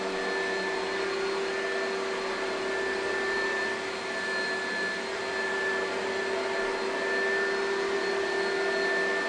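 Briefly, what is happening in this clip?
2002 Oreck XL2 (XL3800H2) upright vacuum cleaner running steadily, with a steady hum and whine over the rush of air, while it is pushed across carpet. Its loudness swells and dips slightly as it moves.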